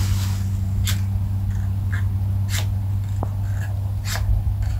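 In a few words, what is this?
fire lighting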